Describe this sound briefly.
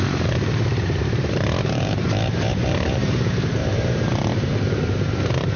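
Racing pit bikes in the 90 cc stock class, their small engines revving hard. Engine notes repeatedly rise and fall as the bikes accelerate, shift and pass, over a steady engine drone.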